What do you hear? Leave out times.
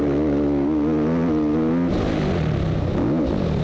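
Dirt bike engine heard up close on board, loud throughout and revving up and down over and over as the rider accelerates, shifts and backs off through the motocross track's jumps and corners.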